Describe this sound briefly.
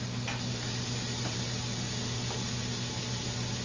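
Colombian boa constrictor hissing.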